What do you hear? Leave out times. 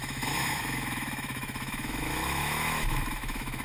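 Dirt bike engine running along a rocky trail.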